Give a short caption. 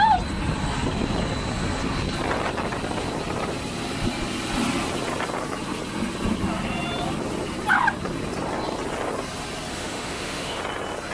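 Hurricane simulator's wind blasting over the microphone, a loud steady rush as the wind speed climbs.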